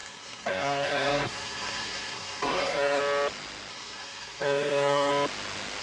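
The UVB-76 'Buzzer' shortwave station on 4625 kHz, received on a shortwave radio in lower sideband: three short, flat buzzes about two seconds apart, over steady static hiss.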